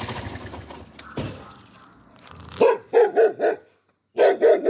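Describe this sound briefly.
A Chow Chow barking in quick runs.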